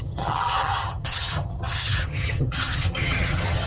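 Felt-tip marker pen drawing a box on a sheet of paper: several faint, short scratchy strokes with brief pauses between them.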